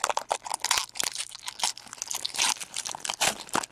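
Foil trading-card pack wrapper being torn open and crinkled by hand: a dense run of irregular crackles and tearing.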